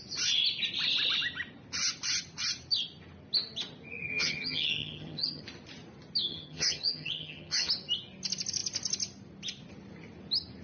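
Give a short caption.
Male orange-bellied leafbird (Chloropsis hardwickii) singing vigorously: a rapid, varied run of sharp chirps, whistled slurs and buzzy trills in bursts with brief gaps.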